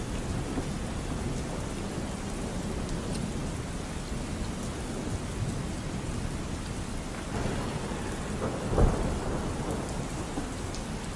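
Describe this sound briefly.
Steady rain with rolling thunder.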